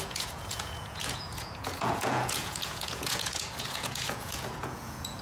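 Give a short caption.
Plastic parts bag crinkling as it is cut and pulled open.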